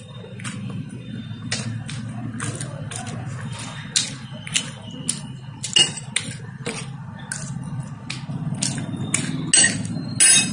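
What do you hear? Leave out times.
Metal spoon clinking and scraping against a ceramic plate in scattered, irregular taps.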